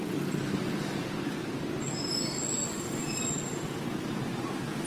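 Steady street traffic: the running of motorcycles and other vehicles on the road, with a few thin, high squealing tones around the middle.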